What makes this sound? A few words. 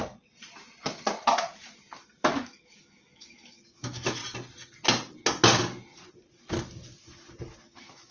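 kitchen tap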